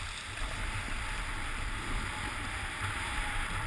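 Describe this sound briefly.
Skis hissing as they slide over snow on a fast descent, with wind rumbling on the microphone.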